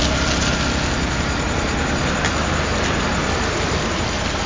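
Car engine running at low speed as the car creeps forward, a steady low rumble with no sharp events.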